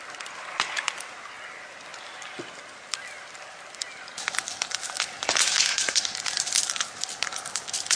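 Wood campfire crackling, with scattered sharp pops that come thicker and louder over the last few seconds.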